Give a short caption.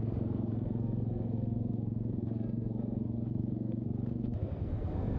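Royal Enfield motorcycle's engine running at a steady cruise under wind noise.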